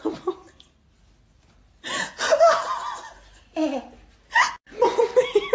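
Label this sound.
laughter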